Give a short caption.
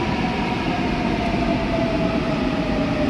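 Seoul Subway Line 4 train pulling into the platform and braking to a stop. Under a steady rumble of wheels on rail, its traction motors give a whine of several tones that falls slowly in pitch as the train slows.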